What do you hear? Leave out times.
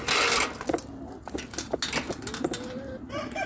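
Backyard chickens calling and clucking.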